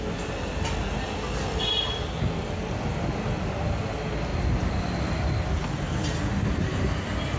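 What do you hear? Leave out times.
Busy street ambience: a steady rumble of road traffic with indistinct voices in the background and a few light clicks.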